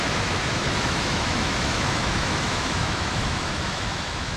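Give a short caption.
Wind buffeting the microphone with a steady rumble, over the wash of surf breaking on the shore far below.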